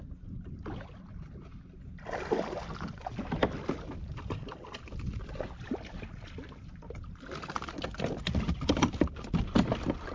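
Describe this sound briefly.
Wind buffeting the microphone.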